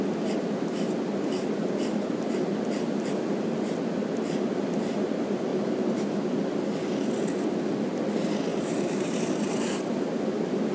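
Wooden graphite pencil drawing on paper: a run of short quick strokes, then longer scratchy strokes around the middle and again near the end. A steady low hum runs underneath.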